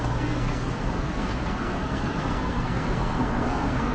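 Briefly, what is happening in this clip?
City street traffic.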